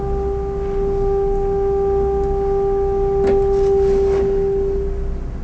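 A single steady note held by the orchestra, pure in tone, fading out about five and a half seconds in, with two faint clicks partway through.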